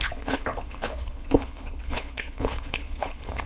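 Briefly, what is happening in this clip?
A person chewing a mouthful of rice mixed with crunchy julienned radish salad (musaengchae), fast wet crunching close to a clip-on microphone.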